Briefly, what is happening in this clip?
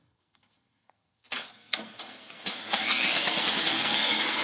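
Cordless drill spinning a Honda UT3 quarter-midget engine over by its flywheel nut for an ignition-timing check: a few clicks.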